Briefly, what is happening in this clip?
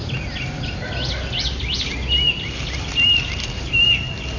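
Outdoor rural ambience.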